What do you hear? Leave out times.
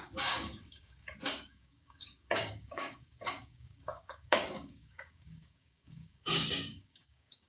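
Metal slotted spatula scraping and tapping against a non-stick wok as chopped onion, lemongrass, garlic and ginger are stir-fried in oil, in irregular strokes.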